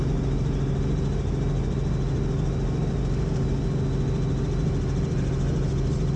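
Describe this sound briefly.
Helicopter engine and rotor noise, a steady drone with a constant low hum.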